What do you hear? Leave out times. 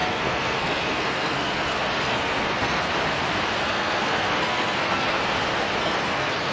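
Shōmyō Falls, a tall waterfall plunging down a rock gorge, its falling water making a steady rushing noise.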